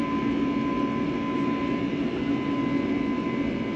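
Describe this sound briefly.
Steady cabin noise of an Airbus A321 in flight: jet engine and airflow drone with a steady low hum and a fainter higher tone, unchanging throughout.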